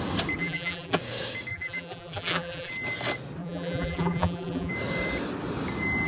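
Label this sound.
car ignition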